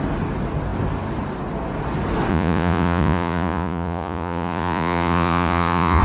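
Strong dust-storm wind blowing against the microphone: a loud, continuous rush with heavy low buffeting.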